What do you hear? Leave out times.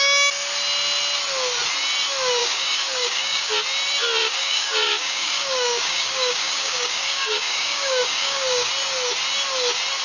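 A handheld rotary tool fitted with a concave eye cutter is running at high speed with a steady whine.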